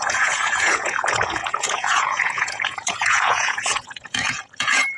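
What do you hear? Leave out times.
Chicken curry bubbling and simmering in a steel kadai as a spatula works through it, a busy wet crackle of bubbles.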